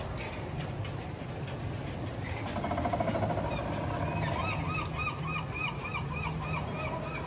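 Steady low hum of the river-rapids raft ride's machinery in its loading station, joined about halfway through by a rapid, evenly repeated chirping squeak, about three a second.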